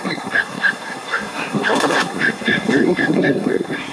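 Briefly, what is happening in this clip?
Birds calling.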